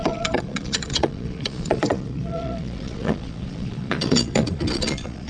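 Steel wrenches and a ratchet wrench clinking and clicking irregularly against each other and the generator's mounting bolts, a few strikes ringing briefly.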